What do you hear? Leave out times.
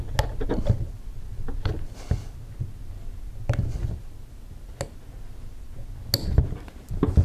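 Flat-blade screwdriver and a round wire circlip clicking, tapping and scraping against a piston as the clip is pried and rolled into its groove, with bumps of hands and the piston on the bench.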